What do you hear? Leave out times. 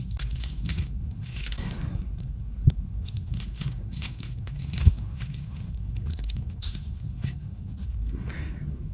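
Stainless steel link bracelet of a Citizen Promaster diver's watch clinking and rustling as it is handled.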